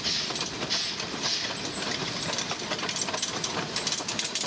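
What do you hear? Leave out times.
Sumpter Valley Railway 2-8-2 steam locomotive No. 19 working past at close range.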